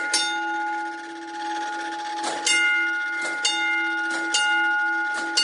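Gamewell fire alarm telegraph gong being struck by its mechanism, tapping out an alarm box number in groups of strokes. One stroke comes near the start, then after a pause of about two seconds the strokes come about once a second. The brass rings on between strokes, and a light mechanical click comes just before each stroke.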